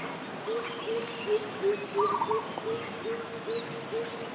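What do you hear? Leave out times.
Wild birds calling.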